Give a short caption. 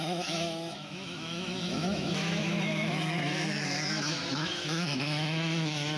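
KTM 125cc two-stroke motocross bike engine being ridden hard, its pitch rising and falling again and again with the throttle and gear changes.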